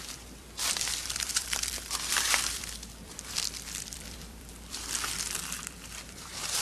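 Dry rustling and crinkling in irregular bursts of about a second each, with a few sharp clicks among them.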